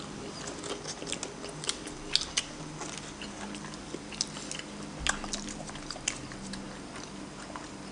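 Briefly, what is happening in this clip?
Close-up chewing and biting of crunchy fried food.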